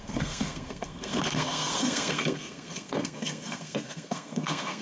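Cardboard boxes being handled: a scraping rustle of cardboard rubbing on cardboard about one and a half seconds in, with a few short sharp knocks through the rest.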